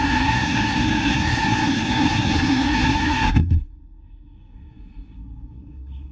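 Cinewhoop FPV drone's motors and propellers whining steadily in low flight, then cutting off abruptly about three and a half seconds in as it lands on the grass. After the cutoff there is only a faint background with soft high chirps.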